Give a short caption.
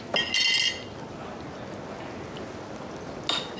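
Tableware clatter at a dining table.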